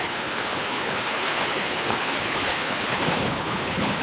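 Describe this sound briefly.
Hailstorm: a steady dense hiss of hail and rain falling on parked cars and tarmac.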